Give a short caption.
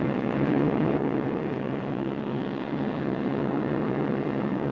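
Rocket motors of ballistic missiles lifting off: a loud, continuous rushing roar. Its tone shifts abruptly at several points.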